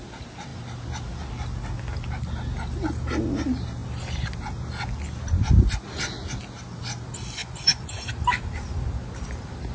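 A small long-haired dog panting in quick short puffs, with a brief whimper about three seconds in. A low thump near five and a half seconds in.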